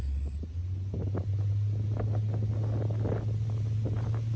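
Pontoon boat's motor running underway, its low drone stepping up in pitch a little under a second in, with wind buffeting the microphone.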